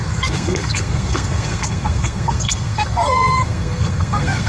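A baby macaque gives one short high call that slides down and back up in pitch about three seconds in, over a steady low rumble and scattered small clicks.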